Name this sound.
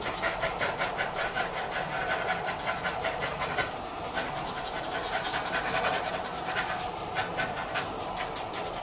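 pencil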